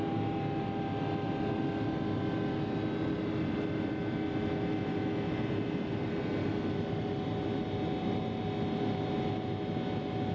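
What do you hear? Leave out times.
Twin-jet airliner engines at climb thrust, heard from the cabin: a steady roar with a constant hum and a few faint whining tones that slowly sink in pitch.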